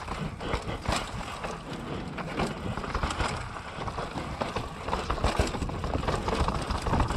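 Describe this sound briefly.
Mountain bike riding a dirt trail: tyres on dirt and rock with the bike clattering over bumps, a rapid irregular rattle of small knocks over a steady rush of wind and rolling noise that swells and eases.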